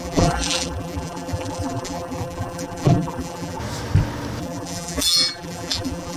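Steel lathe spindle and its bull gear handled on a workbench: four sharp metallic knocks spread over several seconds. The fourth, about four and a half seconds in, clinks with a brief high ring, and a light click follows.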